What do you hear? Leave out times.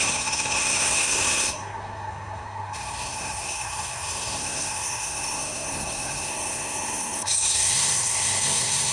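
Wood lathe running with a turning gouge cutting into a spinning wooden blank.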